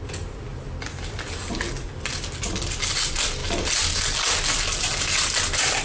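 Foil wrapper of a trading-card pack crinkling and tearing open, in a run of sharp crackles that starts about two seconds in.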